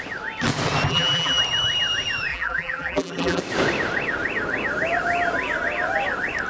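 A car alarm siren wailing, its pitch sweeping up and down about three times a second without a break, with firework bangs about half a second in and again around three seconds in.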